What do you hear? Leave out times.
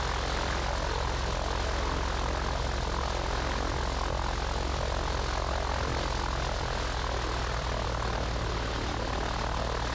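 Piper Pawnee tow plane's piston engine and propeller running steadily on the ground, below takeoff power.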